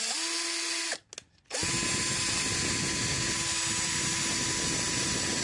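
Electric drill boring a hole into the rubber tread of a lawn tractor's rear tire. The motor spins up with a quick rising whine and runs about a second, stops briefly, then spins up again and runs steadily.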